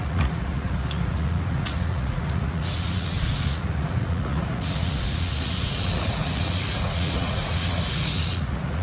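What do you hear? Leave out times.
Paint spray gun hissing in trigger-pulled bursts while spraying a base coat of colour on a car body. There is a brief burst.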